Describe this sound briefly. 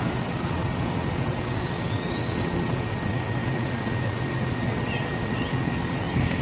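A steady, unbroken high-pitched trill from a chorus of insects such as crickets.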